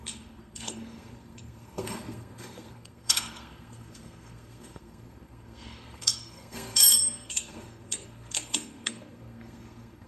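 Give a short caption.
Steel open-end spanner clinking and scraping on brass wall fittings while a bathroom wall mixer is fitted.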